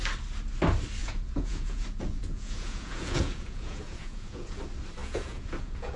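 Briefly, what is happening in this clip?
Hinged fold-down bunk platform being lowered and pushed back up by hand: three sharp knocks.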